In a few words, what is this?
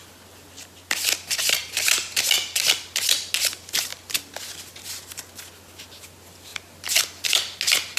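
playing cards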